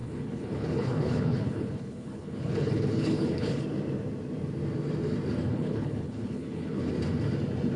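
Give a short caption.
Double-stack intermodal well cars of a Norfolk Southern freight train rolling past.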